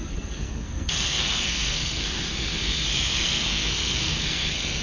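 Compressed-air paint spray gun hissing over a steady low rumble in a paint booth; the hiss turns suddenly louder about a second in.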